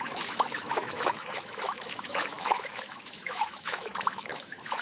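Water splashing and sloshing in a plastic tub as a hand rubs and scrubs a plastic toy underwater, with many quick irregular splashes and drips.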